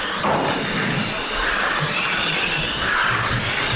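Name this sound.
RC car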